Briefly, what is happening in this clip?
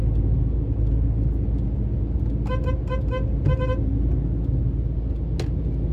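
Steady low rumble of a vehicle travelling along a road.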